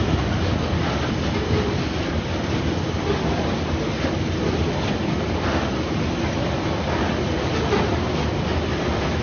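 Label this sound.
freight train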